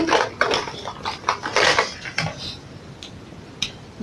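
Small clicks, taps and rustles of makeup bottles and items being handled and sorted in a makeup case, busiest in the first two seconds, then a few isolated ticks.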